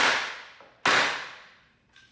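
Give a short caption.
Sledgehammer blows on pallet wood, knocking the nailed bottom deck boards off the runners.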